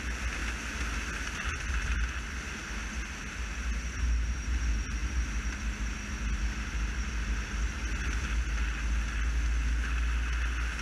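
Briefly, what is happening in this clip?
Car driving along a road, heard from inside the cabin: a steady low rumble of engine and tyre noise that swells and eases a little with speed.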